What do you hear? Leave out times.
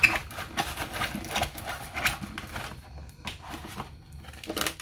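Paper and plastic wrapping rustling and crinkling as a rolled diamond painting canvas is unwrapped by hand.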